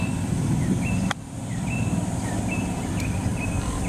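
A golf club striking the ball on a short pitch shot: one sharp click about a second in. Small birds chirp in short repeated notes throughout, over a steady low background noise.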